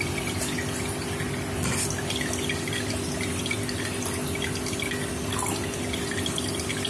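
Aquarium sponge filter bubbling quietly, with small drips and pops of air bubbles breaking at the water surface over a steady low hum. One slightly louder pop about one and a half seconds in.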